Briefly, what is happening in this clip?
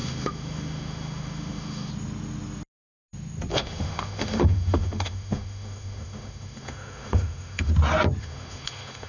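Irregular metal knocks, clinks and scrapes from hand tools and suspension parts being handled during rear shock absorber removal on a car, over a steady low hum.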